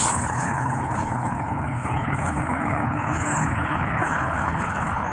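Steady low rumble of a distant engine or vehicle, with a couple of faint, short bird chirps high above it.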